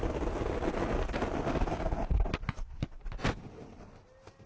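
Skateboard wheels rolling on rough asphalt with a steady grinding noise. Just after two seconds comes a heavy thud, then several sharp clacks of the board hitting the pavement, the last the loudest.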